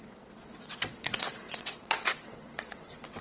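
A stiff foil-laminate MRE peanut butter pouch being torn open and crinkled in the hands: a run of sharp crackles and tearing clicks, loudest in two bursts around the middle.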